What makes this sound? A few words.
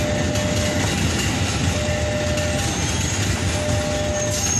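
train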